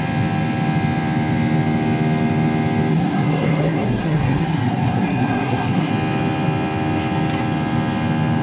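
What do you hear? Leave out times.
Cabin sound of a Boeing 737-800's CFM56-7B turbofan engines at takeoff power in the initial climb, heard from a window seat over the wing: a steady drone with a stack of steady tones over it.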